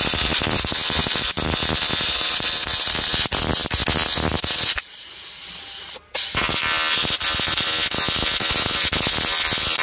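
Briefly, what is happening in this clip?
AC TIG welding arc buzzing steadily while melting filler into dirty, porous cast aluminum.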